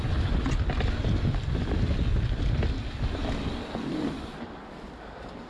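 Wind buffeting the microphone of a mountain bike moving fast down a dirt trail, with the rumble of tyres on the ground and a few short knocks from the bike. The rush fades to a much quieter level about four seconds in.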